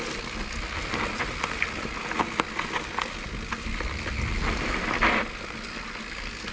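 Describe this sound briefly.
Canyon Torque:ON electric mountain bike running fast down a dirt forest trail. Its knobby tyres hiss and crunch over soil and leaves, with scattered clicks and rattles from the bike and a low rumble underneath.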